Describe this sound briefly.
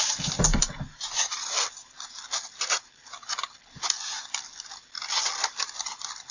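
Construction paper rustling and crackling as a curved sheet is flexed and pressed against a flat sheet by hand.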